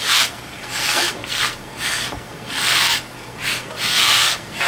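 Hands rubbing and pressing a backing board down onto glued foam core: a series of short, uneven rubbing strokes.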